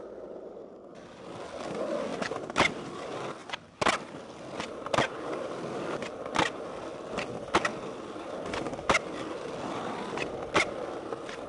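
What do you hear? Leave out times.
Skateboard wheels rolling over asphalt and concrete, with many sharp clacks of the board hitting the ground spread through the rolling.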